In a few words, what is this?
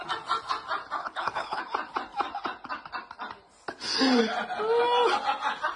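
laughter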